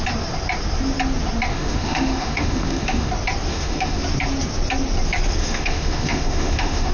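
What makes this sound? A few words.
ticking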